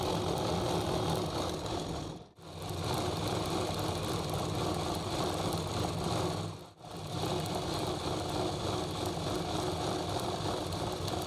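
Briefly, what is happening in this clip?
Electric sewing machine running steadily as it stitches straight lines along cloth, with a light rattle.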